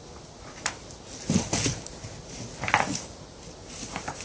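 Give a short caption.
Goats jostling head to head in straw bedding.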